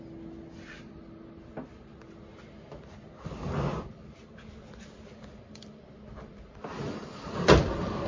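Door panel of a capsule-hotel sleeping pod being slid open by hand: a short slide about three and a half seconds in, then a longer slide that ends in a sharp clack about seven and a half seconds in.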